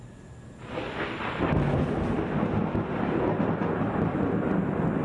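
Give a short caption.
Thunder from a dry thunderstorm: a long low rumble that rolls on and slowly dies away.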